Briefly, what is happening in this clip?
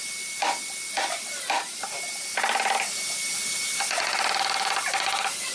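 A chisel being struck into the corner of a pine frame.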